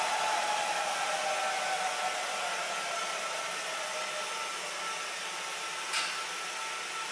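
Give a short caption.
Homemade turbojet engine spooling down.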